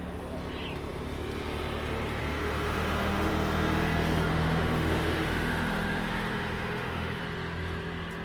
大福漁港, Hsiao Liouciou Island - In Port
In the fishing port
Zoom H2n MS +XY
Liouciou Township, Pingtung County, Taiwan, 1 November, ~15:00